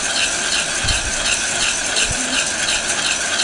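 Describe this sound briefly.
Heat gun blowing steadily into a metal pot while a spoon keeps stirring green coffee beans, the beans rattling against the pot in an even rhythm.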